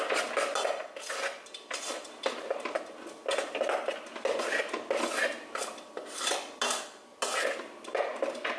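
A utensil scraping and clinking against the bowl of a stand mixer through thick batter, an irregular run of short scrapes and knocks.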